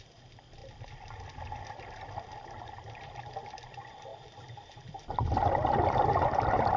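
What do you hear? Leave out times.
Scuba diver breathing through a regulator underwater.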